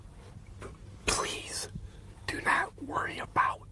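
A man whispering in two short stretches, the second longer, over a steady low hum.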